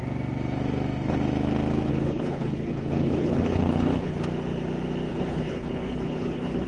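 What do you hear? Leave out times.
Honda Africa Twin's twin-cylinder engine running under way on a gravel track, its pitch rising and falling repeatedly with throttle and gear changes.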